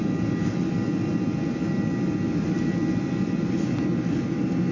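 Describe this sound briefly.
Cabin noise of a Boeing 737-900ER on the runway: its CFM56-7B jet engines running with a loud, steady rumble and a thin whine above it, heard from a window seat over the wing.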